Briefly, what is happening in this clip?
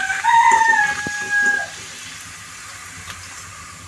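Hot oil sizzling as fried sukhiyan are lifted out with a metal spatula onto a wire strainer.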